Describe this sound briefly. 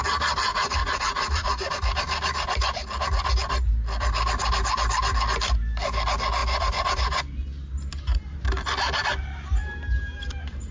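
A stainless steel wire rubbed rapidly back and forth along a hand file, filing down its tip to make a homemade fishing hook. The scraping comes in long runs of fast strokes broken by short pauses.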